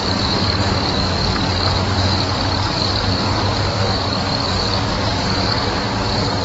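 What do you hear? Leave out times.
Wood crickets (Nemobius sylvestris) singing in chorus from the leaf litter: a steady high purring trill that never lets up, over a low background hum.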